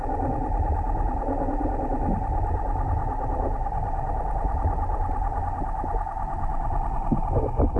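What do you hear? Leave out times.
Muffled underwater sound.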